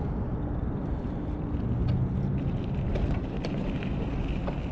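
Wind buffeting the action camera's microphone, with road noise, as an e-bike rides along at cruising speed.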